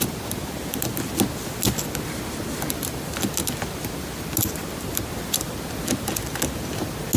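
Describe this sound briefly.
Small metallic clicks and ticks of a lock pick probing and lifting the pin tumblers of a brass Lockwood 120N padlock under a tension wrench.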